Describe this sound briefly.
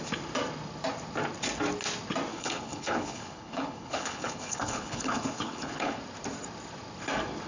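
Gloved hands handling parts at the fuel filter inside a kerosene bullet heater.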